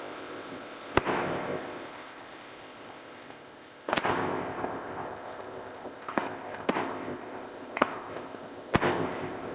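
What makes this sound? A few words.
fireworks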